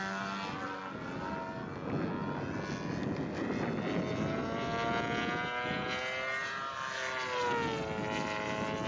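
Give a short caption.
Gasoline engine of a large RC Extra aerobatic model plane (GP 123) running hard through aerobatic manoeuvres, its pitch sweeping up and down with throttle and passes.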